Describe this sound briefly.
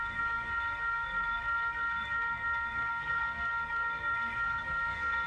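Railroad grade-crossing bell ringing continuously in even, rapid strokes. Faint short horn notes come a few times from the approaching Long Island Rail Road train.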